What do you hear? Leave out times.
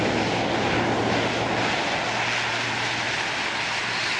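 Aircraft engines: a loud, steady rush over a low hum.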